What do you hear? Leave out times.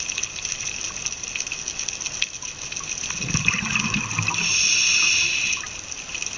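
Scuba diver breathing through a regulator underwater: a hissing inhale.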